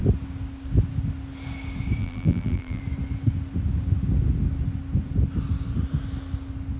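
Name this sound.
breathing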